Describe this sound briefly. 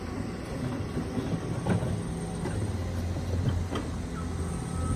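Caterpillar 242B skid steer's diesel engine running under load as it works back and forth, its backup alarm sounding several runs of slow, evenly spaced beeps while it reverses.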